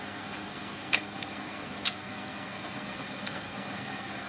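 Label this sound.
table saw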